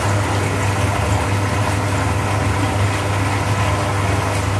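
Borewell pump set running: a steady electric hum under an even rushing noise, with one short knock just after the start.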